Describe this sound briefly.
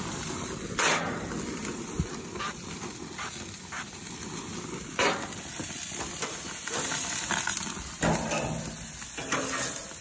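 Pork chops sizzling on a hot grill grate, with several sharp clacks of metal tongs against the grates as the chops are turned. Four of the clacks stand out loud.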